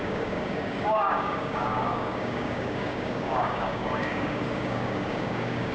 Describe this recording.
Old street, Traffic Sound, Vendors Publicity, Zoom H2n MS+XY